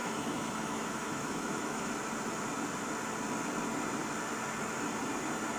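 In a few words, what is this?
hair dryer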